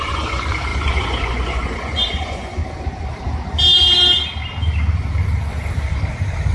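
Road traffic with low engine rumble from vehicles rounding the bend, a short vehicle horn toot about two seconds in, and a louder horn blast of about half a second near four seconds in.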